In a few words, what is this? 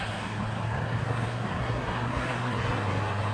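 vehicle engine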